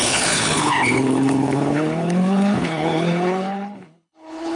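Ford Fiesta R5 rally car passing close at speed, with tyre squeal as it goes by. The engine pitch climbs steadily under full throttle, breaks for a gearchange near three seconds, then fades, and the sound cuts off abruptly a second later.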